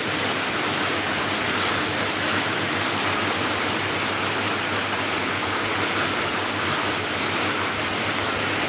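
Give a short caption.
Small electric desk fans running steadily: a constant rush of blown air over a low motor hum.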